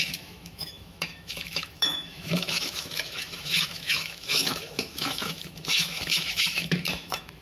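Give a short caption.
Steel ladle stirring and scraping against the sides of an aluminium pot, with repeated clinks, as roasted gram flour is mixed into a thick spice paste.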